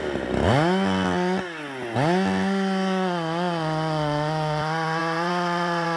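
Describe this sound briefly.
Vintage Husqvarna two-stroke chainsaw running at high revs, bucking firewood.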